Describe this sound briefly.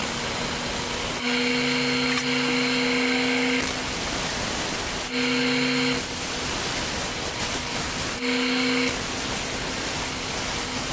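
Delta benchtop belt sander running steadily, a wooden block being sanded on its belt: a constant motor hum under a dense sanding hiss.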